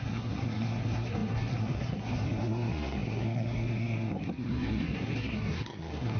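Hot rod's engine running low and steady as the car drives slowly past, with a brief dip in level near the end.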